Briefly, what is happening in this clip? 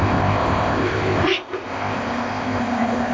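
Diesel switcher locomotive's engine running under load as it pulls a narrow-gauge passenger train past, growing louder as it draws close.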